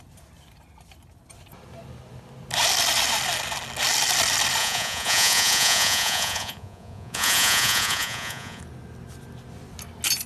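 Power drill with a socket spinning the threaded stud into a strut spring compressor's frame. It runs in two bursts, a long one of about four seconds and a shorter one of about a second and a half, and a few metal clicks follow near the end.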